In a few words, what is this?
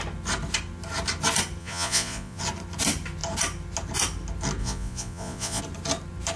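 hand tools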